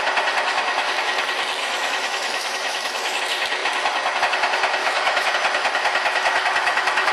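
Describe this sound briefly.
Snack-food extruder running under its electric motor: a steady, fast mechanical clatter with a thin high whine on top.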